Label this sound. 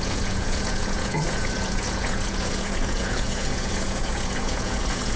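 cooking food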